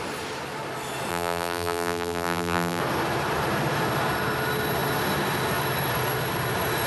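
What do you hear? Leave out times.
Freight train's tank cars and covered hoppers rolling past with a steady rumble, the wheels knocking over rail joints a few times early on. High, steady wheel-flange squeals come and go as the cars grind around the curve.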